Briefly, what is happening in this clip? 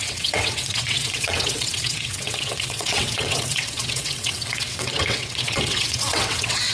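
Sausages sizzling in hot oil in a frying pan, with scattered crackles and the clicks of a perforated metal skimmer turning them in the pan.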